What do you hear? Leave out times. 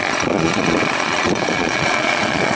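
Paramotor engine idling steadily behind the pilot, with gusts of wind buffeting the microphone in irregular loud surges that cover it at times.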